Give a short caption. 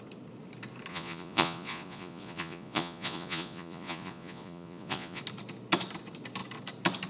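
Typing on a computer keyboard: irregular runs of key clicks.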